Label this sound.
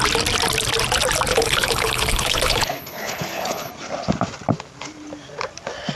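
water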